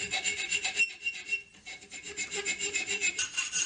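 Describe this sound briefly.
A file stroking a small steel key blank clamped in a bench vise.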